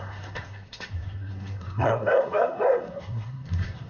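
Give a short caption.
Small dog yapping.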